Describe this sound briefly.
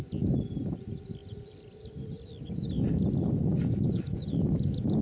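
Sheep bleating on open moorland.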